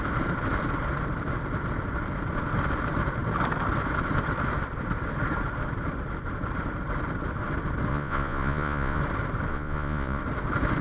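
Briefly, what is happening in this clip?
Suzuki XF650 Freewind's single-cylinder engine accelerating away.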